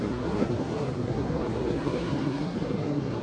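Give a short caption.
A pack of dirt late model race cars running together on a dirt oval, their V8 engines blending into steady, continuous engine noise with several pitches drifting up and down as the cars power through the turn.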